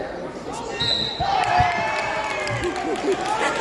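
Referee's whistle, one short steady blast about a second in, signalling a fall, over spectators' shouting and cheering, with a few dull thumps on the wrestling mat.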